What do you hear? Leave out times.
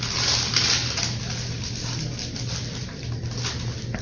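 Sterile glove packaging being peeled open and its paper inner wrapper unfolded.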